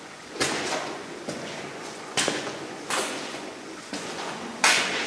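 Footsteps on a hard, gritty floor in an empty room: about five separate scuffing steps at uneven spacing, the last the loudest.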